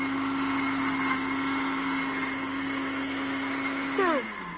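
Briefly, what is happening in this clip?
Electric kitchen blender running at a steady speed, its motor whirring under the noise of the contents.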